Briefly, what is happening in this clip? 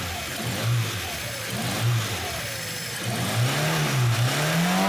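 Four-cylinder car engine running with compression gauges fitted to its cylinders, revved up and down in about five blips.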